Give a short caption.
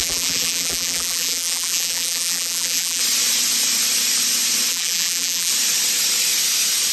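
Kaeser ASD 37 22 kW screw air compressor switching from idle to on load.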